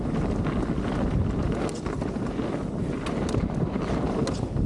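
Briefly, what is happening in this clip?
Wind rushing over the microphone on a fast mountain-bike descent, over the steady noise of tyres rolling on dirt, with frequent short clicks and rattles from the bike over rough ground.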